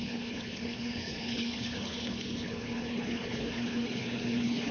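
Road traffic noise: a motor vehicle engine running with a steady low hum over a constant wash of traffic.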